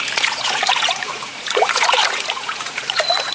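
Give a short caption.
A dense chorus of frogs croaking, many short clattering calls overlapping.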